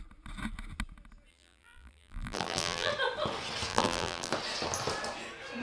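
Muffled knocks and rumbling from a GoPro camera in its sealed case as a puppy mouths and tumbles it. About two and a half seconds in, the sound opens up into people talking and laughing.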